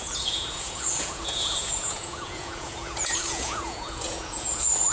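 Birds chirping over steady outdoor ambience, many short rising-and-falling calls a few times a second, with a single sharp knock about three seconds in.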